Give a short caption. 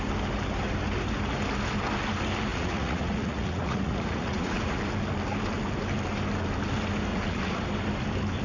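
Steady low drone of ship engines, with wind and water washing against the concrete breakwater blocks.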